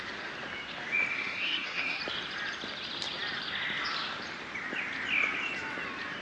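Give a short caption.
Small songbirds chirping and calling over a steady background hum.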